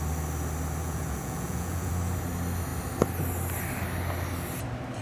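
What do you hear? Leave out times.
TIG welding arc tacking a carbon-steel pipe into a socket fitting.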